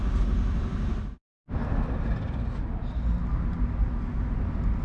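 Steady low rumbling background noise, like a running machine or shop air, with no distinct event in it; it drops out abruptly for about a quarter of a second a little over a second in, then resumes unchanged.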